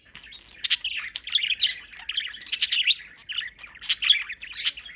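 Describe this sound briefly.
Pet budgerigars chattering to each other.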